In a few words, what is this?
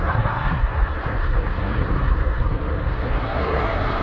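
turboprop aircraft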